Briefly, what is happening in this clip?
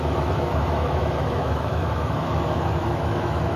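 Steady low engine rumble of a harbour tugboat pushing hard, its propellers churning up white water below.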